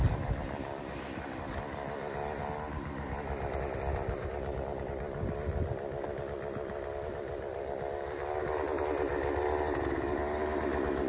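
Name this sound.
chainsaw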